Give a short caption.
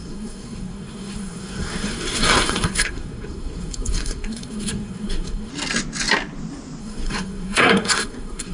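Wire strippers and small wiring parts being handled while the lead wires of a replacement furnace hot-surface igniter are stripped.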